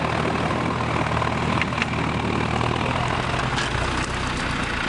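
Tractor engine idling steadily, with a couple of sharp clicks about two seconds in.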